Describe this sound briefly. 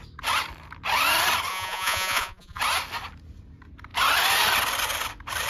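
The small electric motor and gearbox of a toy RC rock crawler whine in many short stop-start bursts as the throttle is worked, the pitch rising and falling with each burst.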